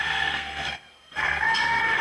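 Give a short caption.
Rooster crowing.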